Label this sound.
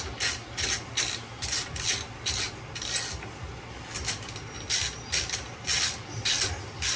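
ratchet wrench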